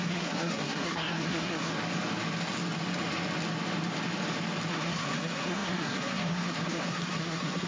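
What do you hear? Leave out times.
Food sizzling and being stirred in a hot pan, with scattered clicks of a metal utensil over a steady low hum.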